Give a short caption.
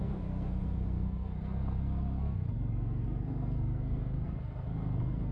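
Bajaj Avenger 220 motorcycle's single-cylinder engine running under way, its note rising and falling with the throttle as the bike climbs.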